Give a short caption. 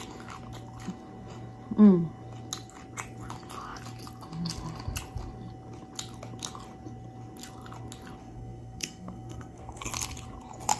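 A person chewing and crunching a bite of fried corn tostada shell close to the microphone. Soft, irregular crunches and mouth clicks throughout.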